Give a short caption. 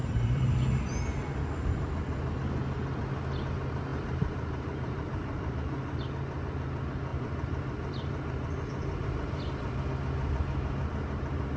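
Orion VII Next Generation hybrid-electric city bus with a lithium-ion battery drive, standing with its diesel engine running steadily.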